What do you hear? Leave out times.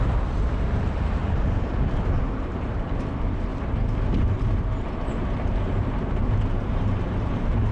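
Ride noise from a bicycle.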